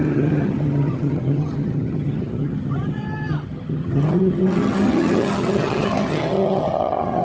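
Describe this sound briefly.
Several car engines revving and accelerating away one after another, each a rising run of engine pitch.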